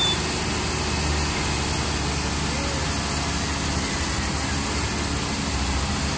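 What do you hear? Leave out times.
Heavy diesel engines running with a steady low rumble as a dump truck's hydraulic hoist raises its loaded bed to tip sand, with a bulldozer working on the pile behind.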